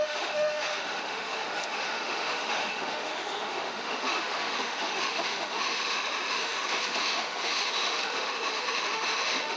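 Blackpool heritage tram heard from on board, running along street track: a steady running noise with rattles and clicks, which come more often from about four seconds in.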